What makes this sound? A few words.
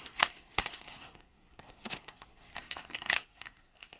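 packaging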